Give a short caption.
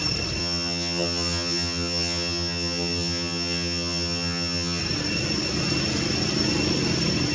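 Steady outdoor background noise: a low, even rumble under a constant high-pitched whine, with no animal calls standing out.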